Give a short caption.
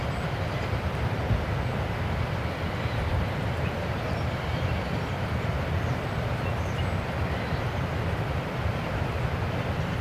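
Steady low rumble of a Great Lakes self-unloading freighter's engines as the ship approaches in the distance, with a few faint high bird chirps.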